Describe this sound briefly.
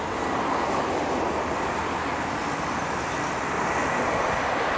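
Four-engine turboprop transport, a Lockheed C-130 Hercules, approaching low with gear down, its propeller and engine drone growing steadily louder over the steady noise of road traffic.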